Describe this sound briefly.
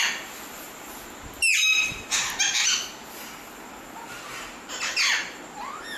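Alexandrine parakeets giving loud, harsh screeching calls in short bouts, about six in all.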